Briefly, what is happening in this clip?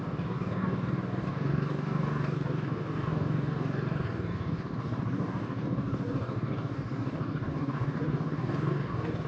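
Cycle kart's small engine running steadily at low revs, heard close up from on board, with a few small shifts in pitch.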